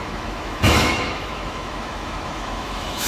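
Steady workshop background noise, a rumble with a low hum, broken by one sharp knock a little over half a second in; a hiss rises near the end.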